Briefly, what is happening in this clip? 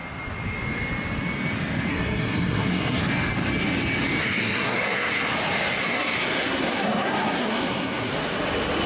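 Airbus A321's twin CFM56 turbofan engines on landing approach, passing low overhead. The high whine and rushing jet noise swell.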